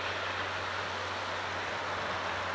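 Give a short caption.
Steady rushing of the high, fast-flowing River Nore, with a low steady hum underneath.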